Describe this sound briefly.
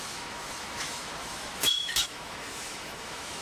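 A metal spoon taps and clicks lightly while caramelized apple cubes are spooned onto pastry pieces, over a steady kitchen hiss.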